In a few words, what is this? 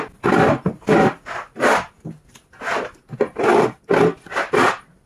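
shovel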